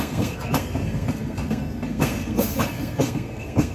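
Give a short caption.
Passenger coaches of an express train passing close by at speed. There is a steady rumble of wheels on rails, with frequent sharp clicks as the wheels cross rail joints.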